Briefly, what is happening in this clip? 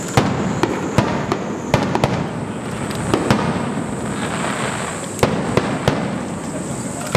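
Aerial firework shells bursting in quick succession.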